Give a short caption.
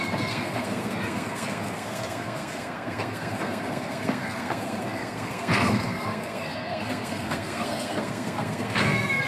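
Loaded freight wagons rolling over a steel railway truss bridge: a steady rumble.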